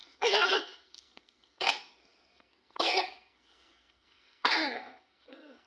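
A person coughing four times, about a second apart, with a fainter short sound soon after the last cough.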